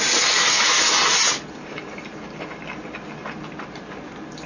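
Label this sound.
noodle slurping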